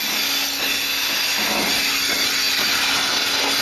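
Milking machine vacuum: a steady hiss of air being sucked into the teat cups as a milking unit is put on a cow, over a steady low hum.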